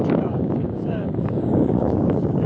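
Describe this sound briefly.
Riding noise from an electric kick scooter with a front hub motor: wind on the microphone and tyres on the road in a loud, steady rush.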